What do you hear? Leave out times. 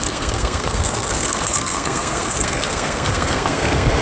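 Homemade toy beach buggy's two small DC motors running on a 9 V battery as it drives over the ground, in several short takes that change abruptly.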